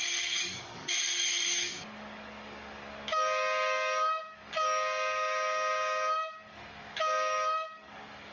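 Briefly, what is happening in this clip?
Motorcycle horns sounded in alternating sets of three or four blasts. One set is the Honda Shadow 1100's original twin electric horns, giving a two-note beep. The other is the Euroblast 142 dB semi-air horn, giving a lower, harsher and brassier single-note blare.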